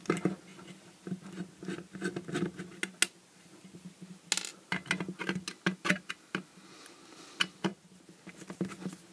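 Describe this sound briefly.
Screwdriver working the small screws out of the metal reflector of an LED floodlight: irregular metallic clicks, ticks and scrapes, with a few sharper clinks, over a faint steady hum.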